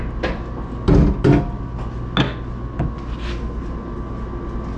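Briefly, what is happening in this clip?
Scattered clinks, taps and knocks of bar tools being handled on a kitchen counter: a metal hand citrus press squeezing lime, a knife on a wooden cutting board, steel shaker and jigger set down. A few louder knocks stand out, over a steady hum.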